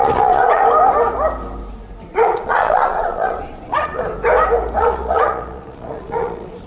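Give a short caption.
A small dog barking over and over in quick runs of short, sharp yaps.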